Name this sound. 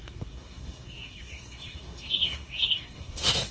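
bird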